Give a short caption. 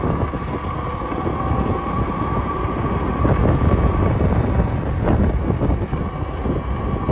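Talaria electric dirt bike under way.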